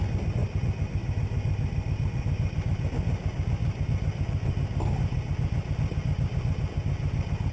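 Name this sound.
motorcycle engine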